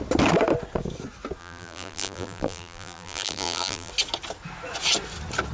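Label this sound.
hand tools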